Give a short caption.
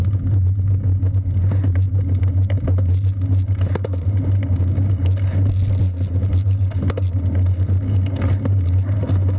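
Steady wind and road rumble from a moving bicycle, picked up by a seat-post-mounted GoPro Hero 2 camera, with a constant low hum and frequent small rattles and knocks from the road surface shaking the mount.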